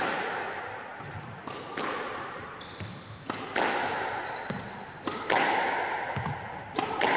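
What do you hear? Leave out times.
Squash ball hit back and forth by two rackets during the pre-match warm-up.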